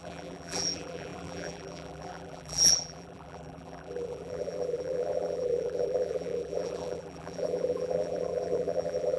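Doppler ultrasound recording of the bruit over the eye of a patient with a very large carotid-cavernous fistula: a steady rushing flow noise that comes in about three and a half seconds in and carries on. Two short sharp clicks come before it, about a half and two and a half seconds in.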